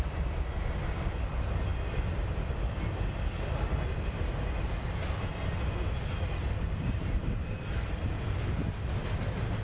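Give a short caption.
Auto rack freight cars rolling past on steel rails: a steady rumble of wheels on track.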